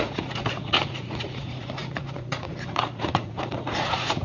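Cardboard booster display box being opened by hand: scattered scrapes, rustles and small clicks as the lid flap is pulled back, over a low steady hum.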